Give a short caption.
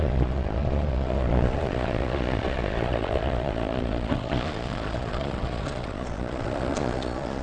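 Wind buffeting the action camera's microphone while a snowboard scrapes and hisses over spring snow on the descent.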